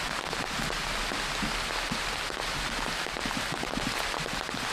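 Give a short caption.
Steady rain, with many individual drops ticking sharply onto a nearby surface.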